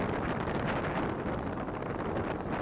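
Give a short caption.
Wind rushing over the microphone of a camera carried on a moving bicycle: a loud, steady rush.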